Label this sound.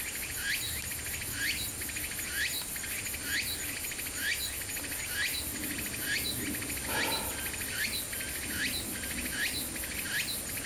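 insects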